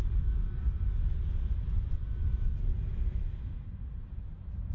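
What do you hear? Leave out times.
Claas Lexion 8900 combine harvester running under load while cutting canola.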